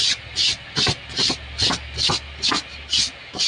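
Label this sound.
rubbing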